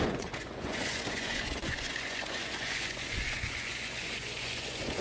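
Dried shelled corn pouring into a plastic bucket deer feeder: a steady rush of kernels that stops near the end.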